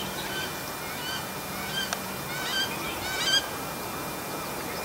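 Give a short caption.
A flock of geese honking.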